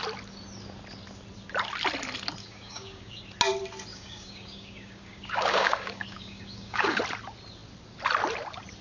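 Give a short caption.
Water splashing and sloshing in about a dozen short, irregular bursts, with trickling between them, as the caught bream are handled in the water.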